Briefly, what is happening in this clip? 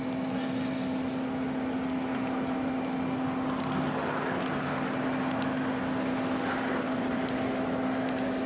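A steady mechanical hum with a fixed low tone, over which thin wire clicks and rustles as it is wrapped and twisted by hand around a stainless steel pipe flange.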